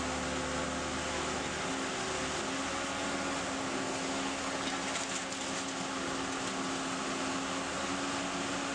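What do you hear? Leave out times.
Steady rushing of fire hose streams spraying a burning building.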